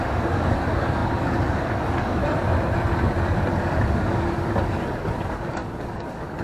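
Escalator running: a steady mechanical rumble from the moving steps and drive, with a faint steady hum in it. It eases a little near the end, a few light clicks follow, and then the sound cuts off suddenly.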